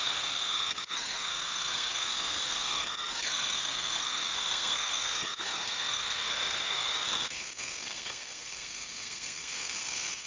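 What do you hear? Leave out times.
Vertical band saw cutting through a 3/8-inch mild steel bar: a steady high whine with hiss.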